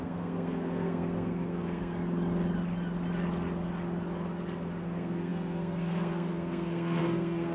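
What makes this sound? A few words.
light aircraft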